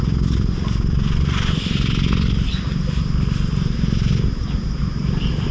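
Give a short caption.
Domestic cat purring up close while being stroked, a continuous low rumble that swells and eases in a slow rhythm, with soft rustling of a hand on its fur.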